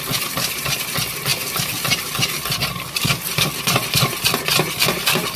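Wire whisk beating a thick honey and hot-sauce glaze in a stainless steel bowl: quick, even ticking of the wires against the metal, several strokes a second.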